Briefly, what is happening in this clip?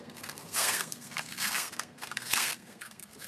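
Paper label being peeled and torn off a cardboard tube of refrigerated biscuit dough: five or six short, crackly ripping sounds.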